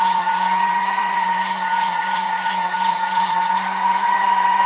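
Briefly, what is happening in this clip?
A homemade ultrasonic fishing inverter running under load.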